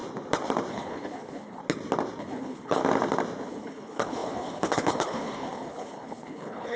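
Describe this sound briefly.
A consumer fireworks cake, Lesli Vuurwerk's "Tatoo!", firing shot after shot.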